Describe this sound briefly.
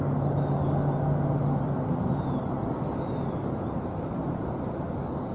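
Distant NJ Transit PL42AC diesel-electric locomotive running: a low steady engine drone under a rumble of outdoor noise.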